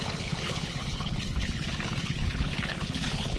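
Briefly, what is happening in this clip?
Steady stream of water from a hose gushing into a plastic toy dump truck's bed, splashing and washing out wet mud and gravel.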